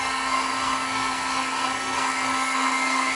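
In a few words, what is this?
blower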